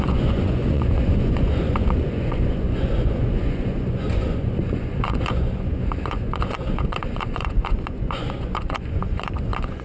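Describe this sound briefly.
Bicycle riding fast on a concrete velodrome track: steady wind rumble on the camera's microphone with tyre noise and frequent sharp clicks.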